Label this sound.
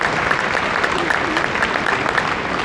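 applause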